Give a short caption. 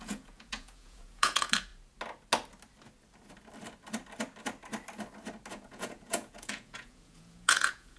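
Long screwdriver working the Torx screws deep in the handle recess of a plastic Macintosh SE/30 case: a run of small irregular clicks and ticks of the bit and screw against the plastic.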